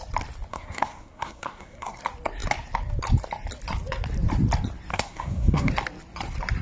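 Horse's hooves clip-clopping at a walk on brick paving, an even run of sharp clops. A low rumble swells under them through the middle.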